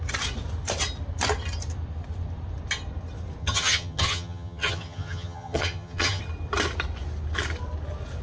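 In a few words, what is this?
gardening work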